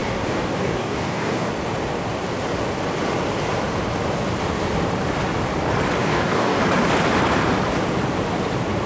Chenggong Township, Taiwan - the waves and Rock
Sound of the waves, on the rocky shore, Very hot weather
Zoom H2n MS+ XY